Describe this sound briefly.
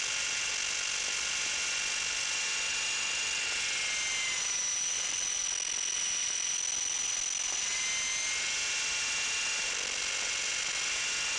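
Electric RC helicopter's motor and drivetrain whining steadily in flight, heard from the onboard camera, with a high multi-toned whine over a rushing noise. The whine dips briefly in pitch a few times.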